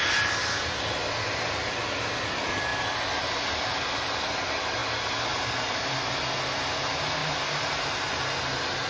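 Handheld hair dryer running, a steady rush of air with motor hum, briefly louder about half a second in.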